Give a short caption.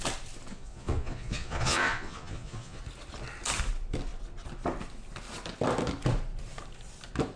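A cardboard case being torn open and the small cardboard boxes inside pulled out and stacked by hand: irregular tearing and rustling of cardboard and wrapping, with sharp knocks now and then as boxes are set down.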